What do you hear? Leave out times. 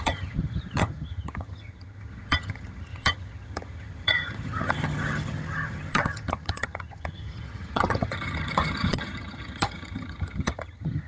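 Coconuts being split open: many sharp, irregular cracks in quick succession, with low rumbling in between.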